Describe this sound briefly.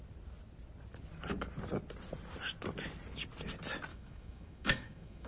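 Metal clicks and light knocks from a baler knotter mechanism being turned slowly by hand.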